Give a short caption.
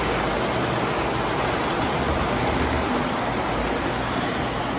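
Standard-gauge electric toy train, a Daylight locomotive pulling streamlined passenger cars, running on three-rail tinplate track: a steady rushing rumble of wheels on the rails, with a steady low hum underneath.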